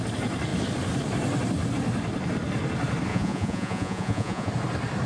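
Passenger train in motion: a steady, loud running rumble with a constant hiss of wheel and rail noise, heard from on board.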